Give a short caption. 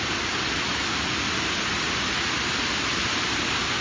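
Water pouring over a reservoir dam's stepped spillway.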